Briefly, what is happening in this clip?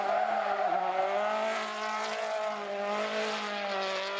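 World Rally Cars with turbocharged 1.6-litre four-cylinder engines driven flat out through a tarmac stage, starting with a Ford Fiesta RS WRC. The engine note climbs through each gear and drops at every upshift, over and over as cars come through in turn.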